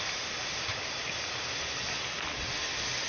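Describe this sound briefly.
Steady hiss of steam from a Victorian Railways K class 2-8-0 steam locomotive standing on a turntable, with a faint low hum underneath.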